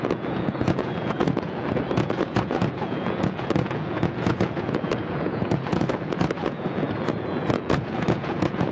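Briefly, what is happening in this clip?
Fireworks display in a dense barrage: many shells bursting and crackling in rapid succession with no pause, loud and continuous.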